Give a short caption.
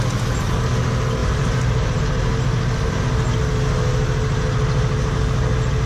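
Steyr 964 Turbo tractor's turbo diesel engine running steadily, heard from inside the cab as it pulls a rotary rake.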